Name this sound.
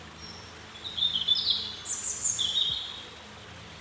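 bird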